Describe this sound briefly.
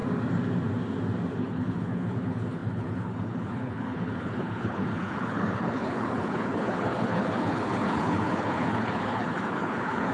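Steady road noise of a car driving on a motorway, heard from inside the car.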